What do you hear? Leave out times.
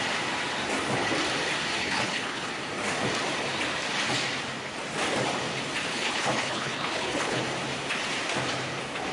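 An 18-litre can body production line running: steady machinery noise with metallic clicking and clatter. A regular low pulse repeats under it as tinplate can bodies are carried along the conveyor.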